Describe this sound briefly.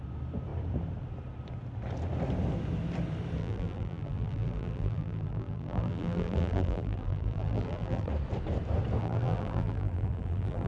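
Infiniti QX80's 5.6-litre V8 working under load, its revs rising and falling as the SUV crawls over rough off-road ground.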